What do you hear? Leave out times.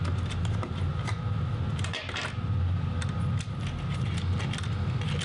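Hands handling the cables and parts inside an opened laptop chassis: many small clicks, crackles and rustles of wire, plastic and metal as the DC jack cable is freed from its routing, over a steady low hum.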